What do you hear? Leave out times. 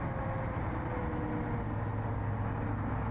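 Hino Blue Ribbon City Hybrid diesel hybrid bus driving, heard from inside the cabin: a steady rumble and road noise.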